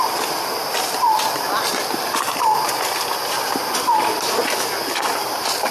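Soft, short calls from a macaque, four brief hooked chirps about a second and a half apart, with scattered sharp clicks and taps in between.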